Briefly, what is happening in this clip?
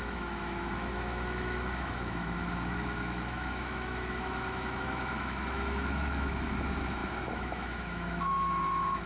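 Cat 926M wheel loader's C7.1 ACERT diesel engine running, its pitch rising and falling as the machine works.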